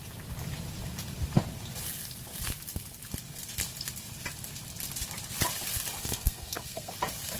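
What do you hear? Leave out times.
Chopped garlic and onion sizzling in hot oil in a stainless steel frying pan, stirred with a wooden spoon that scrapes and clicks against the pan, with an occasional louder knock.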